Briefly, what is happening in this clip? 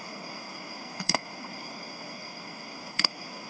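Computer mouse button clicks.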